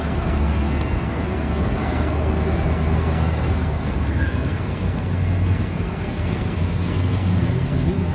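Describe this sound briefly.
Car engine and road noise heard from inside the cabin while driving.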